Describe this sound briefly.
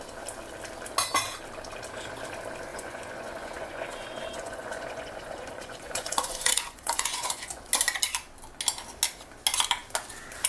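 A steel spoon stirring a simmering curry in a pressure cooker pot, clinking now and then against the metal, over a steady hiss.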